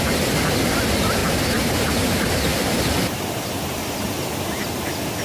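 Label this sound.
animal calls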